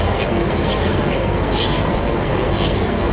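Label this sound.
birds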